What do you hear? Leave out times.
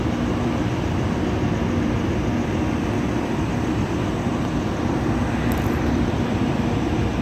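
Idling coach bus engines and traffic: a steady low hum.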